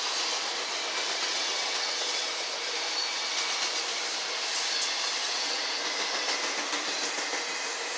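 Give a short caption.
Autorack freight cars rolling past on steel wheels: a steady rattle and rumble of wheels on rail, with a faint high wheel squeal.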